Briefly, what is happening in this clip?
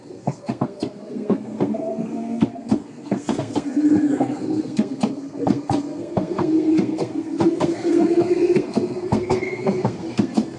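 Meitetsu 1000/1800 series eight-car electric train departing and accelerating past: rapid clickety-clack of wheels over rail joints.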